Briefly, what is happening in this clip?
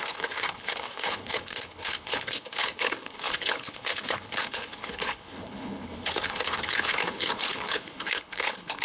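Computer keyboard keys clacking quickly and irregularly as a gel cleaner is pressed down over them by hand.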